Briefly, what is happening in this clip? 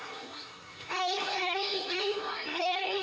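A child speaking into a microphone.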